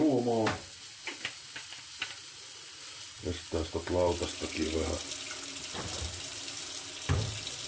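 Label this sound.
voice, kitchen tap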